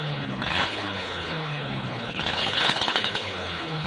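Yamaha F1ZR two-stroke moped engine through an aftermarket AHM Malaysia racing exhaust, revved in repeated throttle blips on its stand, the revs falling back after each. There is a short loud crack about a second in and another near the end, and a harsher, higher-revving rasp from about two to three and a half seconds in.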